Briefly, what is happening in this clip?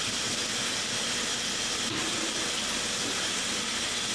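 Cubed raw chicken sizzling in melting butter in a nonstick frying pan.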